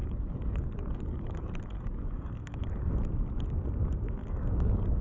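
Strong wind buffeting the microphone in a snowstorm, a loud low rumble, with the crunch of footsteps walking through snow.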